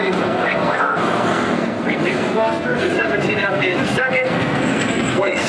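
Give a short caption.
Dirt-track hobby stock race cars running on the final lap, their engines a steady drone, under the talk and calls of spectators close by.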